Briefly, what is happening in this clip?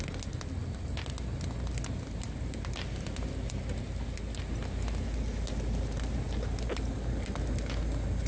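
Wood fire crackling in a metal fire pit.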